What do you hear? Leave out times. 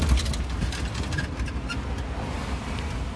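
1963 Ford Falcon's 144 cubic-inch inline six running as the car drives slowly, heard from inside the car with road noise.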